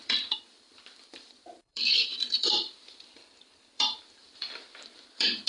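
A metal ladle stirring boiling butter in a steel pot, making short scrapes and clinks against the pot with a sharp clink near the middle. The stirring keeps the boiling butter from rising and boiling over while it is cooked down to ghee.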